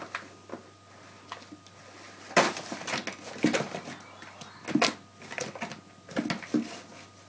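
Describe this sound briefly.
A plastic shopping bag rustling and crinkling in irregular bursts as two cats paw at it, pounce on it and push into it.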